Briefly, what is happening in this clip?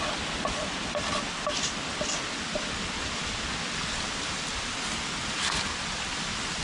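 Spatula scraping and knocking against a frying pan as fried food is scooped out onto a plate.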